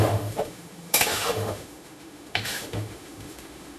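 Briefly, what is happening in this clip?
A metal spatula scrapes and clatters against a large stainless-steel pan while stir-frying rice vermicelli, and the noodles sizzle underneath. The strokes come in separate bouts.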